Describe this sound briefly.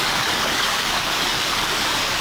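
Waterfall cascading over rock into a pool.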